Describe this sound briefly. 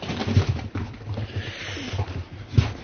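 Handling noise.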